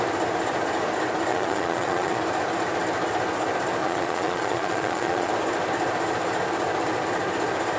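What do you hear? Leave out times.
CC 206 (GE C20EMP) diesel-electric locomotive idling steadily, a constant diesel engine drone with a few steady hum tones.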